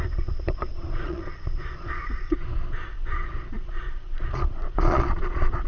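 Scattered scrapes, rustles and short knocks as a fallen Suzuki DR-Z400 dirt bike is handled in wet grass, over a steady low wind rumble on the helmet-mounted microphone.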